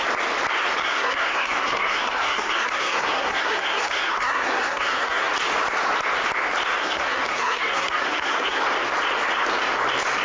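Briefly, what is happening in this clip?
Audience applauding.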